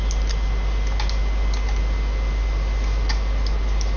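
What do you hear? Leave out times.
Irregular clicking of a computer mouse and keyboard over a steady low hum, as a 3D model view is moved around on screen.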